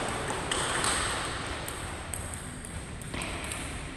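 Table tennis ball clicking sharply off paddles and the table in a rally, a few light pings spread over the first few seconds, over the low hum of the hall.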